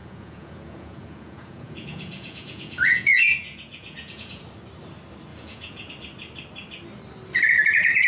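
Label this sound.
leafbird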